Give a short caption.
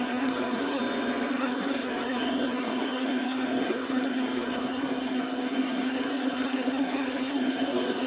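O scale model freight cars rolling past on the track, a steady, even rumble of metal wheels on the rails.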